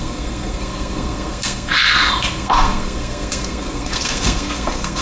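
Light clicks and taps from a plastic water bottle being handled at an open refrigerator, with one sharper knock a little under three seconds in.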